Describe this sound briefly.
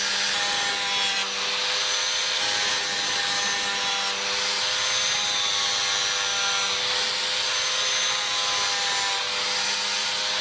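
Electric angle grinder with an abrasive disc grinding a steel knife blade forged from bearing steel: a steady motor whine under a harsh, continuous grinding hiss.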